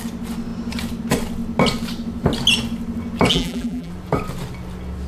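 Shredded cabbage, onion and capsicum being tossed with a large spoon in a glass bowl: a low rustle of vegetables, with about five separate knocks of the spoon against the glass.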